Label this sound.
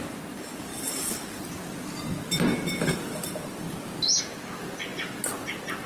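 fork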